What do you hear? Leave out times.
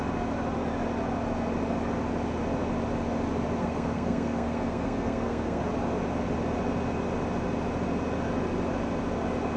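Fire engine running at a steady hum, with voices murmuring under it.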